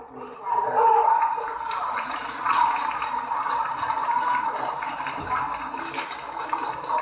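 Arena crowd noise as a badminton rally ends: a loud surge about a second in, then a steady din of cheering and chatter.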